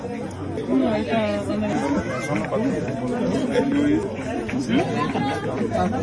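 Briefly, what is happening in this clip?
Several people chattering and talking at once.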